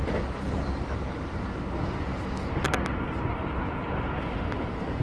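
Running noise inside the cabin of a Keisei 3000 series train at speed: a steady rumble of wheels on rail, with a quick cluster of sharp clicks about two and a half seconds in.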